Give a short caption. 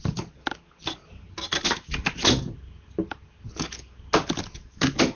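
Small hard objects being handled and put down: an irregular run of clicks, taps and clatters of plastic and metal stationery.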